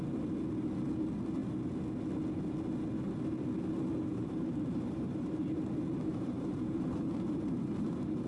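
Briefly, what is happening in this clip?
Steady cabin drone of a Boeing 767-300 in flight: jet engine and airflow noise heard from a window seat over the wing. It is a loud, even rumble with a faint hum running through it.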